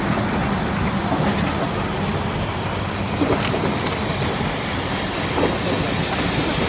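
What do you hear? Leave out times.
Narrow-gauge steam locomotive 609.76 hauling its train toward and past the listener: a continuous rumble of exhaust and wheels on rail.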